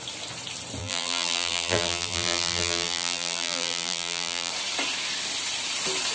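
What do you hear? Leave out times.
Rohu fish pieces sizzling in hot oil in an aluminium kadai, with a few knocks and scrapes of a spatula turning them.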